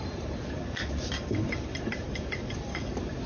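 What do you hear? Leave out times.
Irregular clicks and knocks of kitchen utensils on a hard surface, with a few sharper clacks standing out, while chapati dough is being handled and rolled out.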